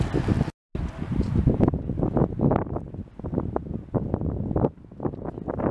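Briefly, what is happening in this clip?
Wind buffeting the camera's microphone in uneven gusts, with a rumble that rises and falls irregularly.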